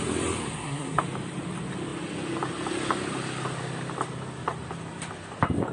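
A motor vehicle engine runs steadily close by, with a few short, light clicks over it and a thump about five and a half seconds in.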